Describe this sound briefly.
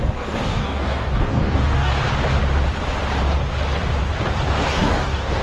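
Wind buffeting the microphone and water rushing and splashing past the hull of a small open boat under way, with the low steady drone of its outboard motor underneath.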